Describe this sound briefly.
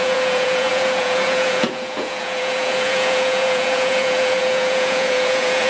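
Hoover Whirlwind bagless cylinder vacuum cleaner running steadily: a constant whine over the rush of air through the hose.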